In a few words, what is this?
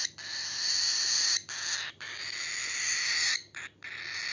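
cockatiel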